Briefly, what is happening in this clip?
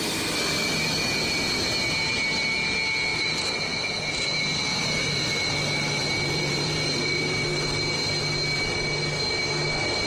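Su-27 fighter's twin AL-31F turbofan engines whining loudly as the jet taxis.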